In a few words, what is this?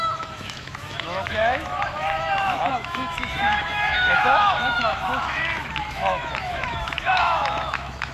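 shouting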